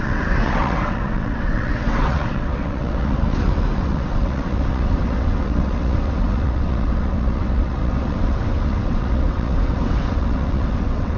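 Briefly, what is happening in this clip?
Mercedes-Benz Actros L truck on the move: a steady low engine and road rumble, with a few brief swells of rushing noise.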